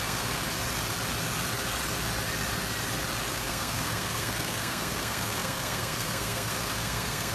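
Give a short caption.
Solid-state Tesla coil running continuously, its high-voltage corona discharge hissing steadily from the wire tips of a fidget-spinner ion motor.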